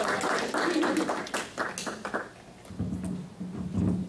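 A small group of people applauding with hand claps, which die away about two and a half seconds in.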